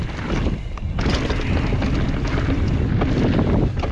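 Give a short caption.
Wind buffeting the camera microphone on a mountain bike riding down a rough trail, with a steady low rumble and rattling clicks from the bike over the ground.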